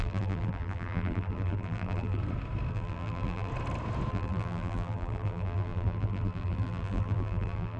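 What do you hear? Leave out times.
Steady low wind rumble on the microphone of a vehicle moving along a road, over a faint, even whine from the vehicle.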